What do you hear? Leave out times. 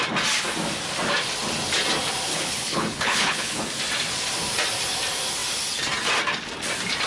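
Steam locomotive heard from inside its cab while running: a loud, steady hiss of steam over the clatter of the moving engine.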